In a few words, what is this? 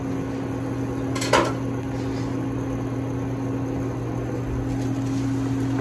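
frying pan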